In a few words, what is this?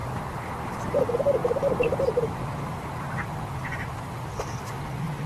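duck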